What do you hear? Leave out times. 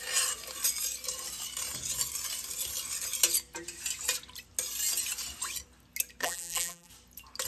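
Metal ladle stirring coconut milk in a stainless steel pot: the liquid swishes as the ladle scrapes and clinks against the sides and bottom, with a few brief breaks.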